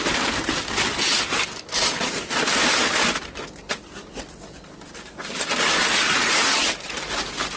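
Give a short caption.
Brown masking paper and tape being peeled off a freshly painted van panel, tearing and crinkling in irregular bursts.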